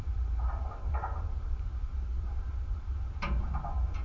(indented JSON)
{
  "title": "Ąžuolija, Lithuania, metalic stairs in abandoned watertower",
  "date": "2018-09-01 15:20:00",
  "description": "abandoned watertower not so far from railway station. contact microphones on the metalic stairways inside the tower",
  "latitude": "55.45",
  "longitude": "25.57",
  "altitude": "136",
  "timezone": "GMT+1"
}